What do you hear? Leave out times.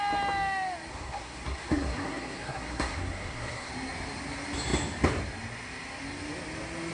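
Beetleweight combat robots fighting in an enclosed arena: electric motors whining, rising and falling in pitch.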